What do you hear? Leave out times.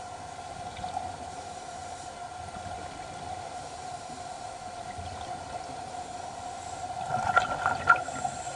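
Underwater sound.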